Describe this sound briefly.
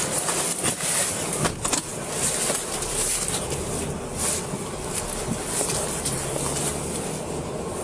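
Steady rushing of wind and falling snow on a body-worn camera's microphone, with clothing rustle, while walking to a patrol car in a snowstorm.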